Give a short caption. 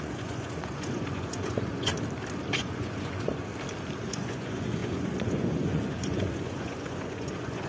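Rain and bicycle tyres on wet asphalt while riding: a steady hiss with scattered small ticks.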